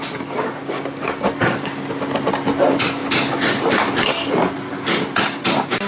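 Light knocks, taps and scrapes of pine boards and a marking gauge being handled on a wooden workbench, over a faint steady hum.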